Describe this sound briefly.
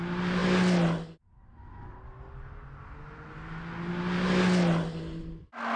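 Porsche 911 Carrera GTS's flat-six engine accelerating hard, its pitch climbing steadily in two long gear runs.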